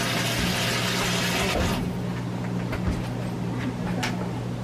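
Countertop convection air fryer oven running while it preheats: a steady hum with fan hiss. A sharp knock comes near the two-second mark, and the hiss drops away right after it; a small click follows later.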